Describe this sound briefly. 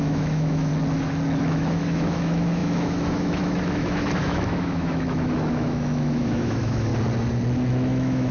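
Snowmobile engine running at speed along a groomed trail.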